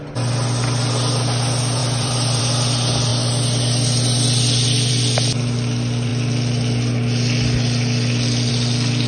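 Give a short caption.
A stick of butter sizzling and bubbling as it melts in a hot nonstick pot, pushed about with a fork that clicks against the pan a few times.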